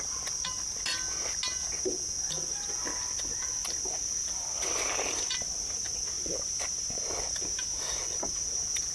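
Chopsticks clicking against stainless steel bowls and loud slurping of noodles, with sharp taps scattered through and a long slurp about five seconds in. A steady high chirring of insects runs underneath.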